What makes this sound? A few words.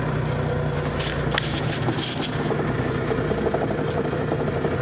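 boat engine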